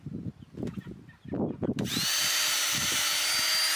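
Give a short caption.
Cordless drill running in several separate bursts.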